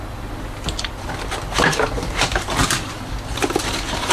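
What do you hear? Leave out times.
Clear plastic aquarium lid being handled and lifted off, with a few sharp plastic knocks and clicks.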